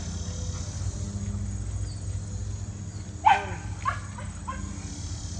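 A dog barks once, short and loud, about three and a half seconds in, then gives two fainter yelps, over a steady low rumble.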